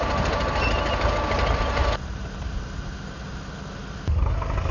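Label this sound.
bulldozer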